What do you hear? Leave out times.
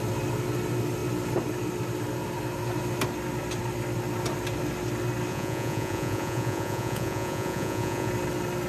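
Resin pen blank spinning on a lathe while a hand-held turning tool cuts it in a series of scraping passes, with a wavering whistle-like tone during the cuts.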